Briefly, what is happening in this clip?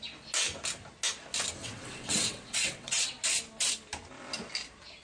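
Hand ratchet clicking in short runs of ticks as it is swung back and forth to loosen the throttle body's mounting nuts.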